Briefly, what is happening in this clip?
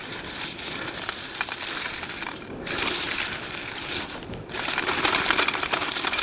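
Felt Redemption mountain bike ridden down a snowy trail, heard from a helmet camera: a steady rush of tyre and wind noise that swells and dips.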